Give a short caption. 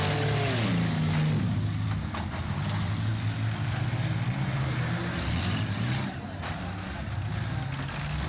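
Several demolition-derby car engines revving up and down together, loud, with a few sharp bangs of impact.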